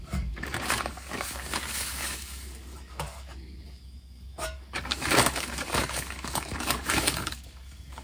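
Plastic zip-top bag crinkling and rustling as a hand rummages in it for sugar-coated biscuit pieces, in two louder spells, about half a second in and again around the middle.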